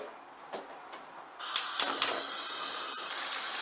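Gas stove burner being lit: about halfway through a hiss of gas starts, with three quick clicks of the igniter, and the steady hiss carries on. Near the end the pot of water is at a rolling boil.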